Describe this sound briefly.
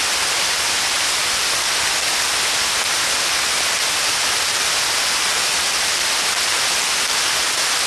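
Steady, even hiss of a rain-like noise bed.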